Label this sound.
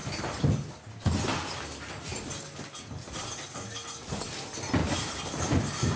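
falling rubble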